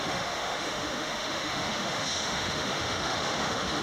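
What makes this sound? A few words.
surf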